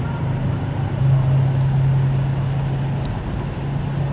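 Low, steady engine hum of a motor vehicle running, swelling about a second in and easing after about three seconds, with a faint click soon after.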